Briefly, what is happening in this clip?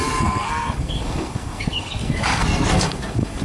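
Hoofbeats of a horse loping on soft arena dirt.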